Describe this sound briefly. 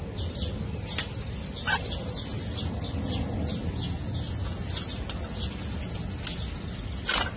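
Short bird chirps scattered over a steady low rumble, with light clicks and rustling from gloved hands working wiring connectors on a mower engine.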